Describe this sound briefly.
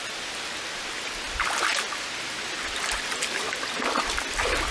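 Red deer hind wading in a shallow pond: scattered single splashes and drips over a faint steady hiss.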